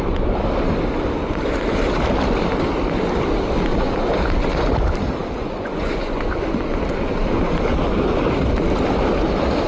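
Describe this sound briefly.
Kayak paddle strokes splashing and river water rushing and slapping against the hull, close to the microphone.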